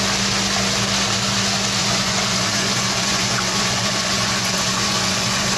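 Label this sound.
frying oil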